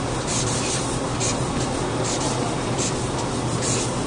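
Felt-tip marker stroking across a large sheet of paper as a word is lettered by hand, giving a series of short, separate scratchy strokes, about seven in four seconds.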